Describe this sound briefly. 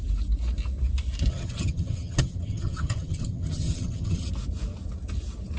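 Paper napkin rustling and crinkling as soy sauce is wiped off a steering wheel, with scattered small clicks and scrapes.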